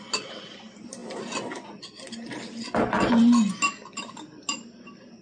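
Metal spoons clinking and scraping against ceramic soup bowls, with noodle soup being eaten. A louder slurp with a short hum comes about two and a half seconds in.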